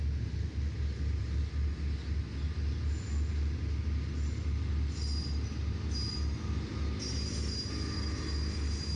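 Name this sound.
passenger train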